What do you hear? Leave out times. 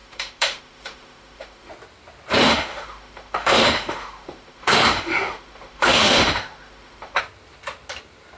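Stihl MS 171 chainsaw being pull-started over and over.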